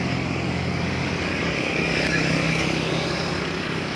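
Road traffic going by: the small engines of two motorcycles running as they pass round a bend, a steady hum that eases off slightly near the end as a car approaches.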